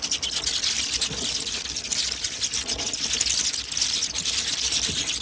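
Bats, a dense, continuous crackle of high clicks and squeaks.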